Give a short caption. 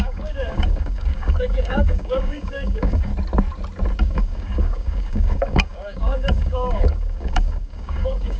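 Outrigger canoe being paddled.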